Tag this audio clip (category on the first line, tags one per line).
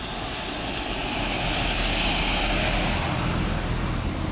Sound effects > Vehicles
transportation
bus